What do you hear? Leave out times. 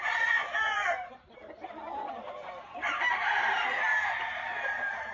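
Sweater gamecock crowing and clucking.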